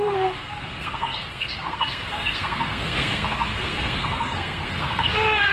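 Rose-ringed parakeets calling. A short pitched call comes at the start, then a run of quick chattering chirps, and a louder, longer call with several stacked tones near the end.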